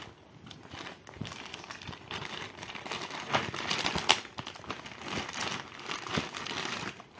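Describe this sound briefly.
A thin plastic courier mailer bag crinkling and rustling as it is handled, snipped with scissors and pulled open, with occasional sharp clicks.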